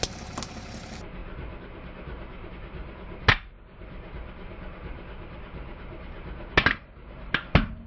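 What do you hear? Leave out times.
Car tyre rolling slowly over hard plastic toy building blocks and crushing them: sharp plastic cracks and snaps.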